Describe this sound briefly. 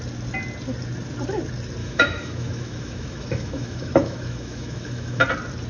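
Kitchen utensils and glassware knocking and clinking.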